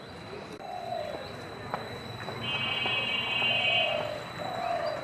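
A dove cooing in several short, slightly falling coos over outdoor street ambience, with a steady high-pitched tone for about a second and a half in the middle.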